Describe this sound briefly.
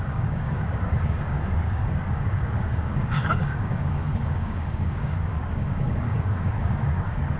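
Steady low rumble of road and engine noise inside a moving car's cabin in slow traffic.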